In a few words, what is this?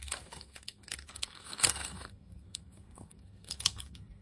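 plastic bag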